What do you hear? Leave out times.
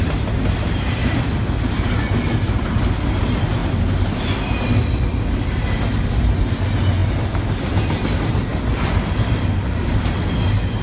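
BNSF intermodal freight train of double-stack container cars passing close by: a steady heavy rumble with wheels clattering over the rail joints and faint squealing that comes and goes.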